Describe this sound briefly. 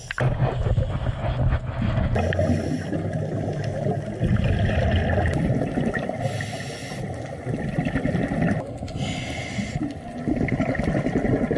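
Water sloshing and splashing around a camera at the surface.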